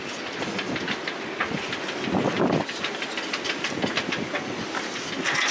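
Close rustling and clicking from a handheld camera being handled and moved, with clothing brushing against it. A louder crackling rustle starts near the end.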